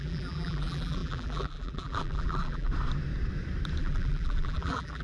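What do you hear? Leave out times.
Road noise inside a moving car: a steady low rumble of engine and tyres, with a few brief knocks.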